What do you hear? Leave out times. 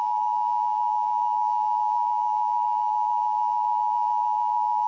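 Emergency Alert System header for a Required Weekly Test.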